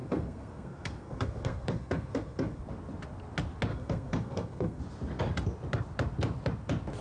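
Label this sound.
hammer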